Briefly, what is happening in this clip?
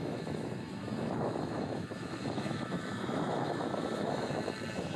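Radio-controlled model aircraft's propeller droning, swelling and fading a few times.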